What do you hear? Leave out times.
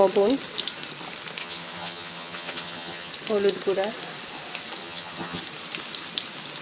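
Sliced onions, garlic and green chillies sizzling in hot oil in a wok, stirred with a metal spatula that scrapes and taps the pan.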